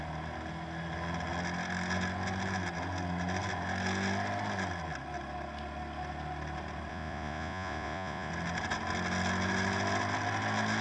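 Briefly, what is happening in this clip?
Boat engine running with a low hum.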